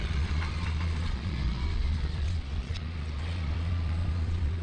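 Mazda RX-7 (FD) rotary engine running as the car rolls slowly past, a low rumble that shifts in pitch at first and then settles into a steady low drone about two and a half seconds in.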